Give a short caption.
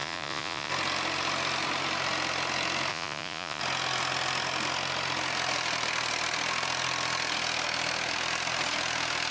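Universal tractor's diesel engine running steadily as it pulls a rotary tiller through dry soil, with the tiller's churning mixed into the engine note.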